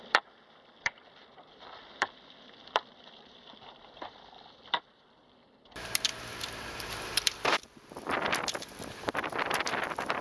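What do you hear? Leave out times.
Ski pole tips clicking on asphalt as two roller skiers pole along, with the rolling of roller ski wheels on the road underneath.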